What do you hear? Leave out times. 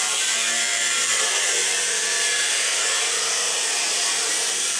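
Abrasive cutoff wheel cutting through the steel floor of a Jeep TJ body tub.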